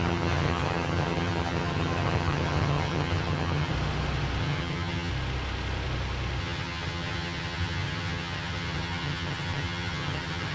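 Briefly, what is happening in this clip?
Toyota 1FZ-FE straight-six, freshly rebuilt top end, running at a steady fast idle just after a cold start.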